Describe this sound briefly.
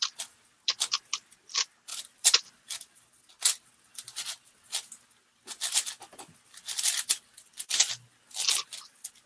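A Megaminx puzzle being turned quickly by hand: irregular runs of short plastic clicks and scrapes as its faces are twisted.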